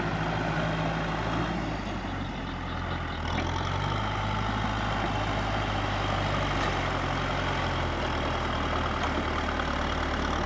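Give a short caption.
Tractor engine running hard, its speed rising and falling.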